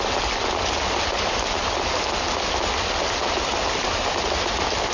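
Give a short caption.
Steady rain: a dense, even patter of many small drops that keeps up without let-up or change.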